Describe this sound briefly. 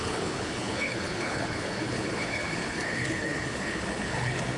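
Large-scale radio-controlled Caterpillar D11T bulldozer at work in dirt, giving a steady mechanical running noise.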